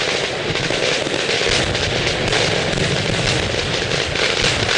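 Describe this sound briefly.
Fireworks going off in a continuous barrage: a dense, unbroken crackle of rapid small bangs at steady loudness, with no single big blast standing out.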